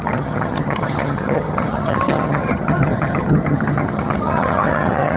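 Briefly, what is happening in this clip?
Rugby players calling and shouting to each other across the pitch, heard from a distance.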